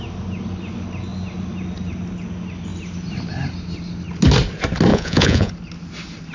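A cluster of sharp, loud knocks and clatters starting about four and a half seconds in, with two more near the end. Under them, faint short chirps repeat about three times a second.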